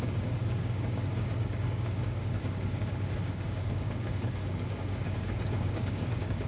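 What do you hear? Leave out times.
Diesel semi truck cruising at freeway speed, heard from inside the cab: a steady low engine drone with tyre and road noise from the wet pavement.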